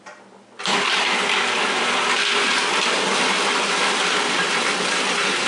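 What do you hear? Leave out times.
Electric food processor running, pureeing a batch of cooked stock vegetables.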